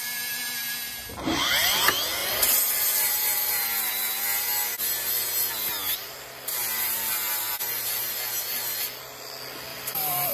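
Cordless Metabo angle grinder with a ceramic alumina flap disc sanding an aluminum motor mount plate flat. The motor whines up to speed about one and a half seconds in, then grinds steadily against the metal, easing off briefly twice.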